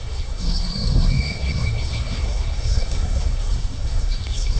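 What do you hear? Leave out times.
Insects buzzing and chirping: a regular high chirping and a thin steady whine over a low rumble.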